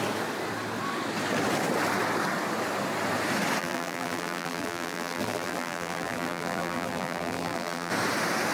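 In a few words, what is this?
sea waves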